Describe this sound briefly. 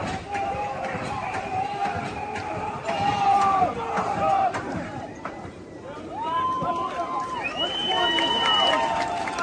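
Crew and crowd shouting and cheering together while a hand-pumped antique fire engine is worked, with knocks of the pump brakes under the voices.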